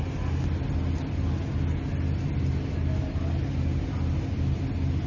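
Rotisserie oven running with a steady low hum.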